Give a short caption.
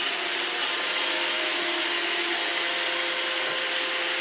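iRobot Roomba robot vacuum running on a tile floor: a steady whirring hiss with a faint, even hum underneath.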